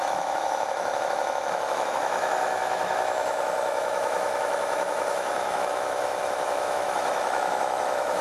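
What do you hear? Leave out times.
The inline-six Detroit Diesel Series 60 engine of an MCI D4500 coach running steadily, heard from inside the bus.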